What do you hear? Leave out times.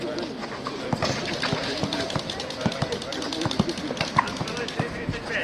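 A basketball being dribbled and bounced on an outdoor court, with repeated sharp bounces mixed with the scuff and slap of sneakers as players run. Players' voices call out indistinctly throughout.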